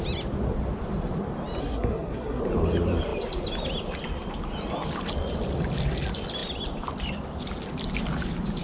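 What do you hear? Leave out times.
Birds calling over and over in short, high chirps that mostly slide downward in pitch, over a steady low background rumble.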